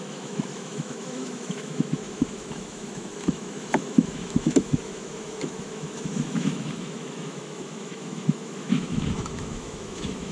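Honeybees buzzing steadily around an opened hive, with scattered light knocks.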